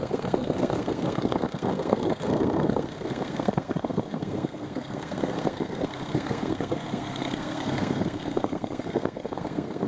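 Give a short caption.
22 hp Mitsubishi compact tractor's diesel engine running steadily while pulling a seed drill through tilled soil.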